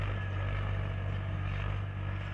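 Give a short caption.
Ursus C-360 3P tractor's three-cylinder diesel engine running steadily under load while it pulls harrows over dry ploughed ground.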